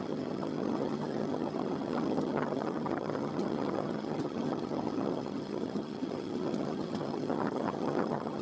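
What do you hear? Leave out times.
Indian Railways passenger coach running along the track, heard from its window: a steady rumble of wheels on the rails with occasional light knocks.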